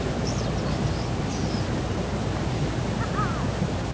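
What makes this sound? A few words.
outdoor ambience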